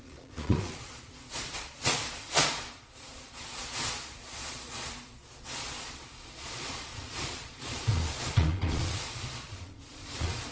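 Plastic bag crinkling and rustling as it is shaken out and handled, with a few dull knocks about two-thirds of the way through.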